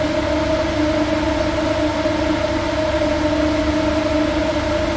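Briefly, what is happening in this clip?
Factory Five Cobra roadster's engine idling with its electric cooling fans running: a steady low rumble under a held, whining hum of a few steady tones.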